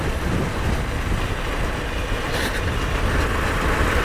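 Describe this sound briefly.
Motorcycle ride recorded on a bike-mounted action camera: a steady low rumble of engine, tyre and wind noise as the bike rides over a rough, broken road surface.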